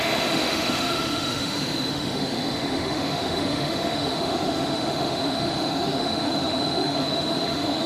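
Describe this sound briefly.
Toshiba VT130G9U4330 30 HP transistor inverter (industrial motor drive) running on test, a steady high whine over a running hum.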